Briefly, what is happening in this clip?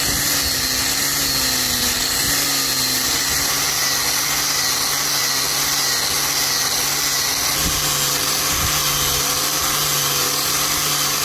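Electric power sander running steadily as it sands hardwood, its motor hum wavering slightly under the grinding of the abrasive.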